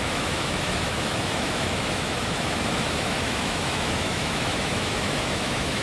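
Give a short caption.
Small waterfall below a mill pond, running high and fast after heavy rain, with whitewater rushing and splashing over rocks in a loud, steady rush.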